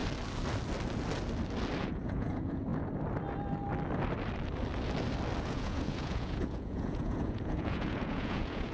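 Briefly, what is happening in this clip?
Wind rushing loudly over the microphone of a front-seat camera on the Fahrenheit steel roller coaster, with the train running along its track beneath, in a continuous, unbroken noise.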